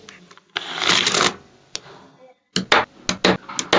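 Small magnetic balls clicking as they snap onto a slab of magnet balls. A brief rattling scrape comes about a second in. In the last second or so a quick run of sharp clicks follows as a strip of balls is pressed into place.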